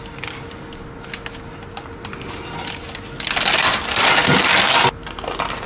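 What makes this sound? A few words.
crinkling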